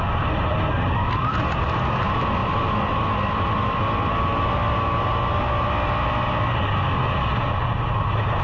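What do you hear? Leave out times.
Dirt-track modified race car's V8 engine running at a steady speed, heard from inside the cockpit, with a thin whine holding a steady pitch over it. This is the car rolling at an even pace while lined up for a restart.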